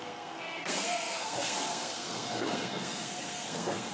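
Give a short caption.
Inside a Hiroden 3900-series tram stopped before departure.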